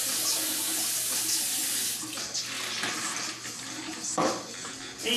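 Kitchen tap running as a metal cocktail shaker is rinsed under it. The water runs strongly for a couple of seconds and then lighter and more broken. A single sharp knock comes about three quarters of the way through, the loudest sound, followed by a short ringing tone.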